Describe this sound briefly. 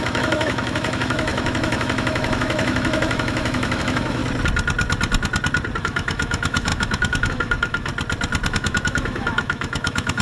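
Single-cylinder diesel engine of a Kubota two-wheel walking tractor running with an even, rapid beat.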